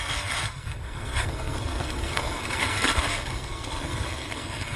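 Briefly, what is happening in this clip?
Snowboard sliding and carving over packed snow.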